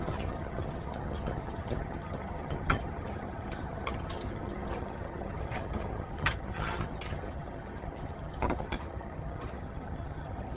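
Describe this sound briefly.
Fishing boat's engine running steadily with a low rumble and a constant hum, with occasional short knocks and clatters.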